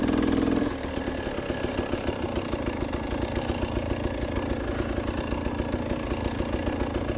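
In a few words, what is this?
dirt bike engine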